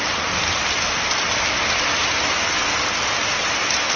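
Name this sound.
rain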